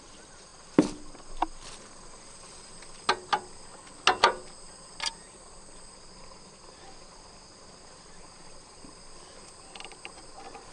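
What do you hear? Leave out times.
A steady high-pitched drone of insects, with scattered clinks and knocks of hand tools on an old diesel engine as its outer parts are unbolted.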